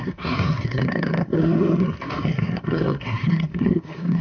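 Jaguar roaring and growling: a run of deep roars, each about a second long, with short breaks between them.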